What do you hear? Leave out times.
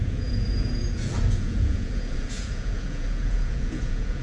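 Scania S520's V8 diesel engine running steadily, a low rumble heard from inside the truck cab.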